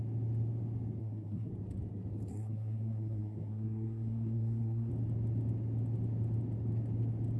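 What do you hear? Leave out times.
Lexus LS430 pulling away and driving, heard from inside the cabin.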